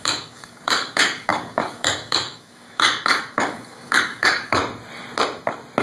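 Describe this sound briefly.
Tap shoes' metal taps striking a wooden floor in a quick, uneven rhythm of sharp clicks: a basic tap combination of brushes, toe and heel drops and scuffs. It comes in short phrases.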